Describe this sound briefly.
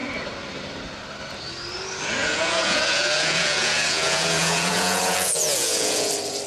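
Turbocharged Mustang drag-radial race car launching at full throttle.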